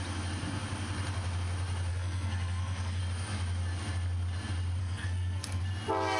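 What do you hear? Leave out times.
CSX diesel locomotive hauling a freight train sounds its air horn in the grade-crossing pattern: long, long, short, long. A steady low rumble runs underneath the horn as the train approaches.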